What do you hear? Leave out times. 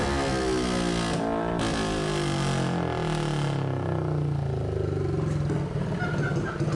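Yamaha Aerox 155 scooter's single-cylinder engine breathing through an aftermarket SC Project exhaust.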